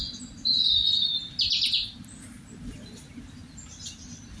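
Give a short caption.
A small songbird singing a short phrase of quick high chirps ending in a brief trill.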